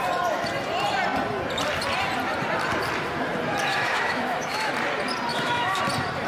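Basketball being dribbled on a hardwood court in a large gym, with scattered voices from a sparse crowd.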